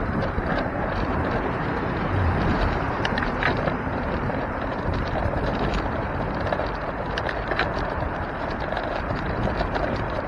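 Riding noise from a moving bicycle: a steady rush of wind and road noise with many small scattered clicks and rattles.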